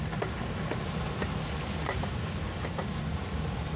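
A handful of sharp, irregular taps and clicks over a steady low rumble.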